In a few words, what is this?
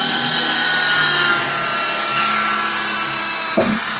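speaker cabinet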